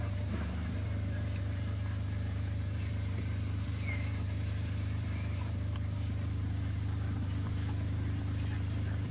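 A steady low motor hum, with a few faint, brief high chirps about halfway through.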